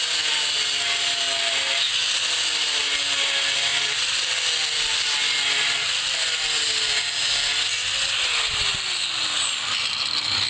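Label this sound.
angle grinder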